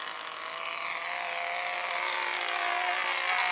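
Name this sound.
model airplane engine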